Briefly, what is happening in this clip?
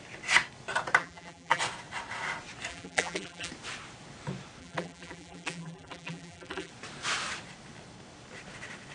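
Irwin one-handed bar clamps being set on and squeezed tight along a glued-up wooden organ pipe: irregular clicks and knocks of the clamps, with wood rubbing against wood.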